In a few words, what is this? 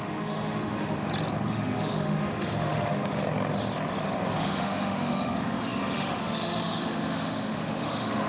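engine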